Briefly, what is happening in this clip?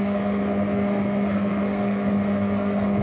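Steady background hum with a strong low tone and an even hiss under it, unchanging throughout.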